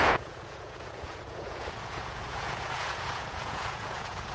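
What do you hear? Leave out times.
Moving vehicle's engine hum and road noise, with wind rushing over the microphone.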